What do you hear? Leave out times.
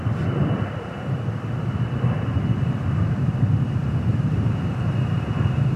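Aircraft engines running with a steady low rumble, and a faint high whine that sinks slightly in pitch.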